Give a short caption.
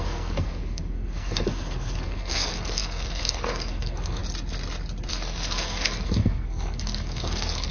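Disposable plastic glove crinkling and rustling as gloved hands squeeze and shape rice for sushi.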